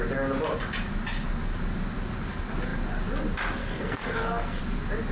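Classroom room noise: a steady hum with faint, indistinct murmured voices and a few sharp taps or clicks, the loudest about four seconds in.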